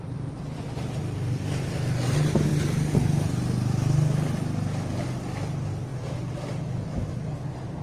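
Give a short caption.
Street traffic.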